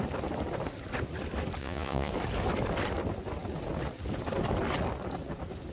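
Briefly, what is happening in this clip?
Strong gusting wind buffeting the phone's microphone with a loud, uneven rumble, over heavy rain in a rainstorm.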